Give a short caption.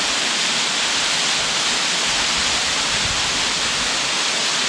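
Minoo Falls, a tall waterfall plunging into its pool: falling water rushing steadily and evenly throughout.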